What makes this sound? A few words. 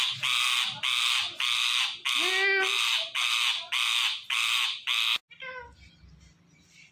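parakeet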